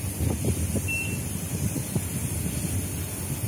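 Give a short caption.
Renfe class 465 (Civia) electric commuter train at a station platform, a steady low rumble.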